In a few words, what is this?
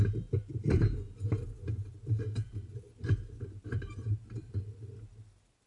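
tongs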